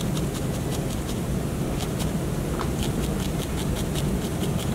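Barbed felting needle stabbing over and over through wool roving into a foam pad, poking a piece of wool into place: a quick, uneven run of light clicks, several a second.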